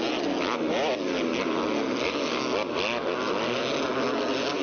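Racing quad bike (ATV) engines revving, their pitch rising and falling with the throttle, more than one engine at a time.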